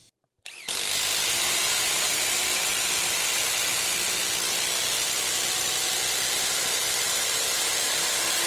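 Bosch IDH182 18 V brushless impact driver hammering continuously as it drives an 8-inch TimberLOK structural screw into stacked lumber. It starts about half a second in and keeps a steady, unchanging level for about eight seconds.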